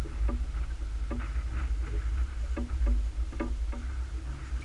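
Small boat on the water: a steady low rumble with irregular light knocks, about one or two a second.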